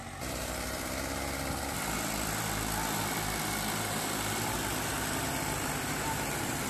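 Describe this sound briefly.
Diesel tractor engines, a Mahindra and an Eicher 380, working hard under load as the stuck Eicher is dragged out of mud.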